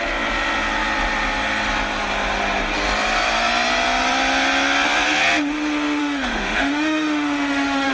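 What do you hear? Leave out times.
Suzuki GSX-R750 SRAD's inline-four engine racing at high revs, heard from beside its exhaust silencer. The pitch climbs and falls through the gears.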